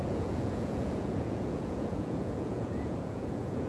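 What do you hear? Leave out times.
Steady wash of sea surf on a beach, with wind noise on the microphone.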